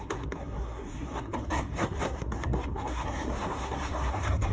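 Paintbrush mixing paint on a plate palette: bristles rubbing and scraping against the plate in short, irregular strokes.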